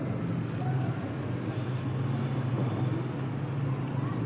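Steady traffic noise with a continuous low engine hum.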